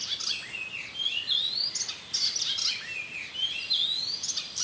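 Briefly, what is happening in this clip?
Songbirds chirping and singing, many quick rising and falling notes overlapping.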